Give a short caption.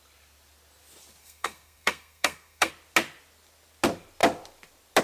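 Mallet blows knocking timber-frame joints home.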